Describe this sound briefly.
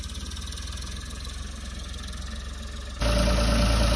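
Diesel tractor engines running, the sound changing abruptly at several cuts. Early on a John Deere 5036 D loader is working.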